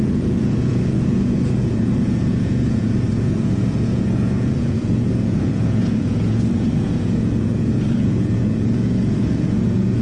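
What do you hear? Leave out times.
ATV engine running at fairly steady revs under load, loud and constant throughout.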